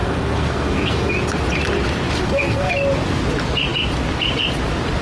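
Birds chirping in the background: scattered short, high chirps, two of them quick doubled chirps late on, with a few lower calls. Faint scattered clicks run underneath.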